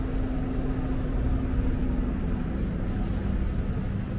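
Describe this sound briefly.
City road traffic with heavy vehicle engines running close by: a steady low rumble and engine hum.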